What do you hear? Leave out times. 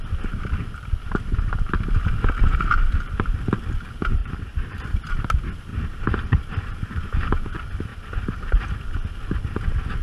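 Mountain bike riding down rocky dirt singletrack: a constant rumble of tyres and wind on the microphone, with frequent sharp rattles and knocks as the bike jolts over rocks, and a steady high buzz running underneath.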